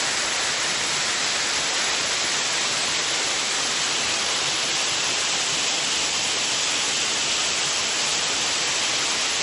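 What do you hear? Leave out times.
Waterfall pouring down rock into a pool: a steady rush of falling water, its brightness shifting a few times.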